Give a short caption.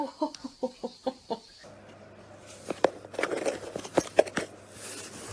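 A person laughing: one long wavering laugh that breaks into short ha-ha pulses and fades out.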